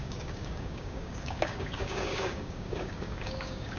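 Hands squeezing and kneading thick, clotting guar gum and kerosene gel in a plastic bowl, with small wet squelches and drips. A brief louder splash comes about two seconds in.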